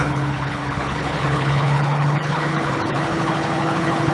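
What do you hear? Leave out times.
A ship's auxiliary diesel engine started with a spring starter.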